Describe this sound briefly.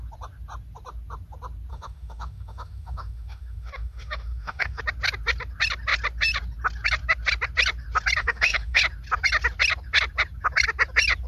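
Chukar partridges calling.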